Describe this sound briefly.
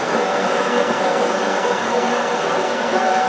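Propane torch burning with a steady hiss, its flame blowing into a small homemade firebrick forge.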